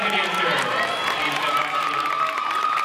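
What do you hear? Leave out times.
Spectators cheering and shouting, with one long held high-pitched call and scattered clapping.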